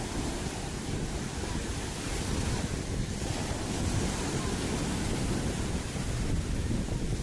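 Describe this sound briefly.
Rough Black Sea surf breaking and washing over a sandy shore in a steady roar that swells slightly now and then, with wind buffeting the microphone.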